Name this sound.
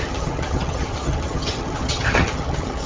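clicks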